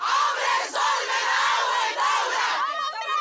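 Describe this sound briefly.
Protesting women's crowd chanting in call and response. A single high woman's voice calls out.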